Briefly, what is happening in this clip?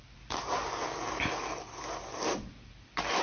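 Wooden hand carders with wire teeth brushed across Jacob wool.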